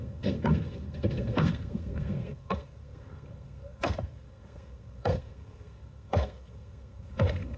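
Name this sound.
sledgehammer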